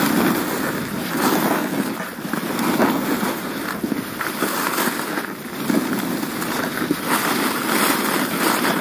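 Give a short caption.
Alpine skis scraping and carving over packed, cut-up piste snow in linked turns.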